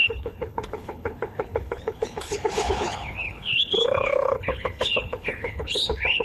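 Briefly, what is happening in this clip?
A caged Chinese hwamei singing.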